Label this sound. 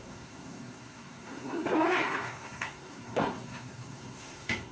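pouring water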